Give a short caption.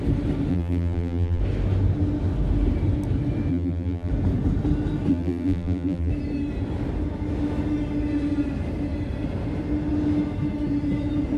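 A CSX freight train's multilevel autorack cars rolling past at a grade crossing. The wheels on the rail make a steady, loud rumble, with a continuous low tone humming through it.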